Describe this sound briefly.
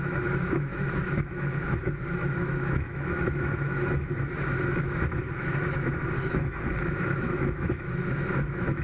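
Performance speedboat under way at high speed, its engine running steadily at an unchanging pitch over the rush of water and wind.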